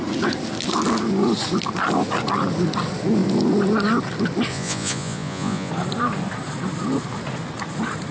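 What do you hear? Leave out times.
A miniature schnauzer and a beagle play-wrestling.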